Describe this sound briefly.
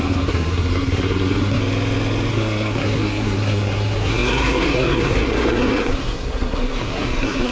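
Yamaha Ténéré 700's parallel-twin engine under way on a dirt track.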